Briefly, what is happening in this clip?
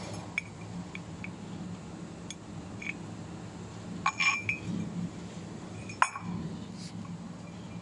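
Small laser-cut steel tube pieces and a steel rod clinking and tapping against each other as the rod is pushed through the cut holes.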